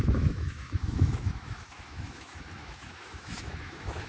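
Wind buffeting the microphone in low, uneven rumbles that die down about halfway through, leaving a faint hush.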